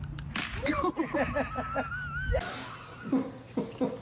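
A single sharp smack about half a second in, followed by a cry whose pitch slides up and down. It breaks off abruptly partway through into quieter room sound with a few brief voice sounds.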